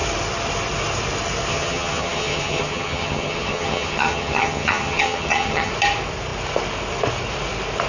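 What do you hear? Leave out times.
Pork balls and sliced green chillies sizzling in a non-stick wok while a wooden spatula stirs them.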